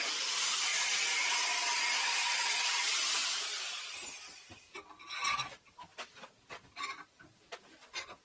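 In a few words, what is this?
hammer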